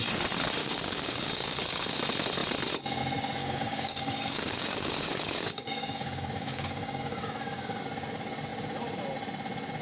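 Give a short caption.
Compressed air from a blow gun hissing into the empty steering-knuckle pivot-pin bore in two blasts.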